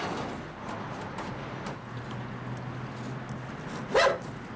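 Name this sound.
dog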